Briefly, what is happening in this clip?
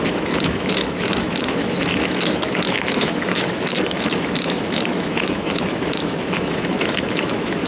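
Mountain bike being ridden: steady tyre and wind noise, with frequent irregular rattling clicks from the bike.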